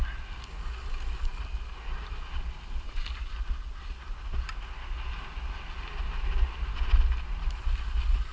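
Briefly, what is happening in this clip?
Mountain bike being ridden along a rough trail: wind rumbling on the microphone over a steady rattle and clatter of the bike.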